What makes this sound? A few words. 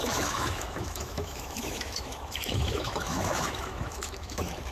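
kayak paddle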